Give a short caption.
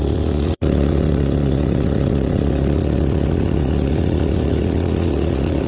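Engine of a motorized bangka (outrigger boat) running steadily.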